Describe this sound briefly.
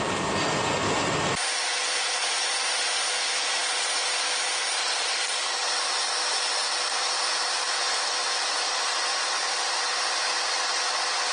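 Flames of a mass of burning matchsticks, a steady hiss with an occasional faint pop.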